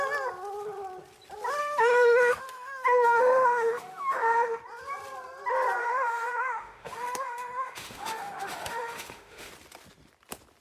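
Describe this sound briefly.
Young hunting hounds baying on a scent trail.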